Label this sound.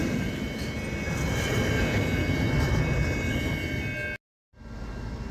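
freight train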